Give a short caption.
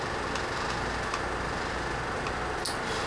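Room tone.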